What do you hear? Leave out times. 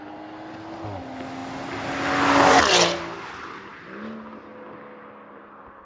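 BMW X3 M40i's turbocharged inline-six, breathing through a valved sport exhaust and free-flow downpipes, accelerating with two upshifts as the SUV drives past.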